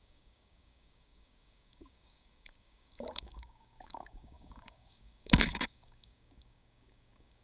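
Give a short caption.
Underwater sound picked up through a SeaLife camera's housing: muffled knocks and gurgling, sloshing water as the camera is moved.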